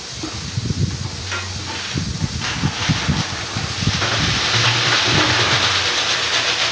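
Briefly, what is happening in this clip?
Water pouring and splashing as a stainless-steel cylinder is rinsed and emptied of dark sludge into a plastic bucket. The rushing pour comes in spells.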